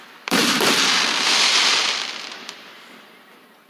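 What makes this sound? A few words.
fireworks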